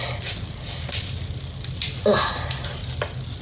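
Scissors cutting through paper: several separate snips, spaced irregularly.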